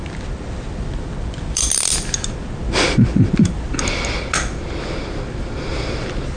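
Handling of a small hard object: a loud short scrape with a click about one and a half seconds in, softer rustles, then one sharp click about four and a half seconds in.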